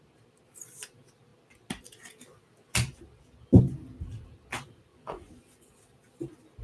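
Trading cards in rigid clear plastic holders being picked up, shuffled and set down on a table, giving a scatter of light taps and clicks.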